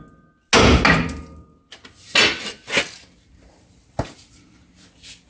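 Sledgehammer blows on a steel truck leaf spring pack, knocking it into place: a heavy metallic strike about a second in with a second right behind it, then two lighter strikes around two and a half and three seconds in, and a small click a little later.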